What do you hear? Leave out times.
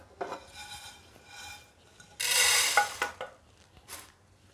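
Roasted coriander seeds poured from a non-stick pan onto a plastic plate.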